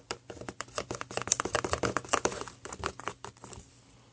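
Plastic spatula stirring a thick, sticky slime mixture of glue and soda in a small plastic tub: a fast, irregular run of wet clicks and ticks that stops about three and a half seconds in.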